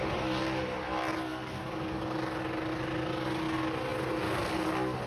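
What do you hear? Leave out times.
A muscle car's engine held at high revs through a burnout, its rear tyres spinning on the pad; the pitch stays high and steady.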